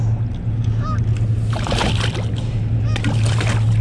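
Geese honking a few times over a steady low hum, with a splash about two seconds in as a hooked striped bass is brought alongside the kayak, and a few sharp clicks a little later.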